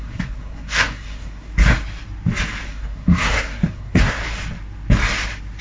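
Hands handling plastic kitchen containers: about eight short, soft rustling and scraping sounds at irregular intervals.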